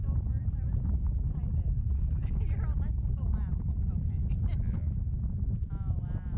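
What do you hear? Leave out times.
Wind buffeting the microphone of a camera carried aloft on a parasail.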